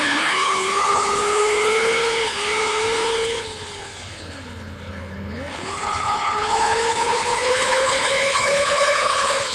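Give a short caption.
HPI Trophy 3.5 buggy's small nitro engine, geared with a long clutch bell, screaming at high revs and dropping back again and again as the buggy is driven hard.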